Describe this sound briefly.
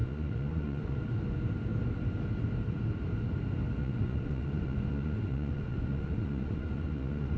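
Cabin noise of a Boeing 737-700 descending on approach, heard from a seat beside the wing: the steady low rumble of its CFM56-7B engines and the rushing air, with a thin steady whine on top.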